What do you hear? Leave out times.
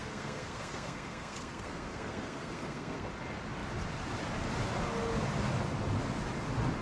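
Ocean surf washing steadily.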